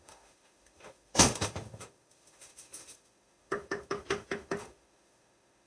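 A loud clatter about one and a half seconds in, then a spatula tapped about six times in quick succession against the rim of a metal cooking pot, each knock ringing briefly.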